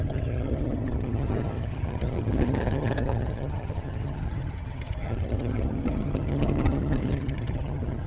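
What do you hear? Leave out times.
Mountain bike descending a dirt trail: knobby tyres rolling and scrabbling over the ground, wind rushing over the rider's microphone, and short rattles and knocks from the bike now and then.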